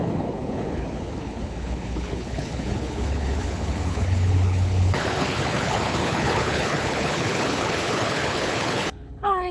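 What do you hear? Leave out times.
A steady rushing noise.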